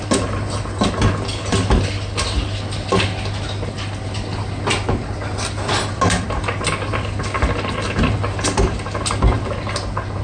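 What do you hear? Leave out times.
A potato masher and a spoon knocking and scraping against a stainless steel pot while cooked pumpkin is mashed and stirred.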